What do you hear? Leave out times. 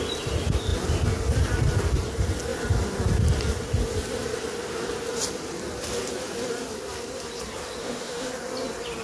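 Honeybees buzzing in a steady hum as they fly in and out of busy hive entrances.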